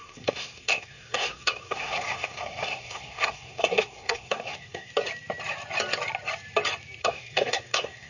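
Spoon stirring and scraping wet food in a bowl: irregular clicks and crackling.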